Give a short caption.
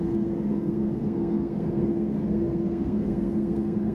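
Airbus A321 cabin noise while taxiing after landing: a steady rush of engines at idle and air-conditioning, with two steady low hum tones.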